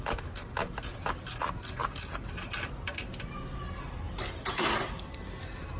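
Hand ratchet clicking about four times a second as it turns the centre screw of a rear main seal puller, drawing the old crankshaft rear main seal out of the engine block. The clicking stops a little past two and a half seconds in, and a short, louder scrape follows about four and a half seconds in.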